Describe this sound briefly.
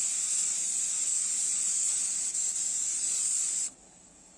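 Gravity-feed compressed-air spray gun spraying car paint onto a body panel.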